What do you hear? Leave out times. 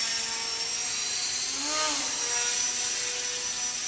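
Small RC foam airplane's electric motor and propeller running, its whine rising and falling in pitch again and again with the throttle as it hovers nose-up and climbs.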